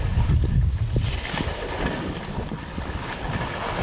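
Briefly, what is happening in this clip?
Wind buffeting the microphone during a ski run.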